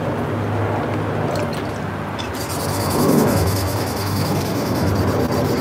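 A knife blade being touched up by hand: faint, quick rubbing strokes, a fine high scraping that starts about two seconds in.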